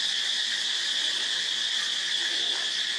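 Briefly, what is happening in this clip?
A steady, high-pitched drone from a chorus of insects.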